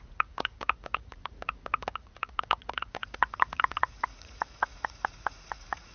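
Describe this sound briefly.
Rapid close-up ASMR mouth sounds.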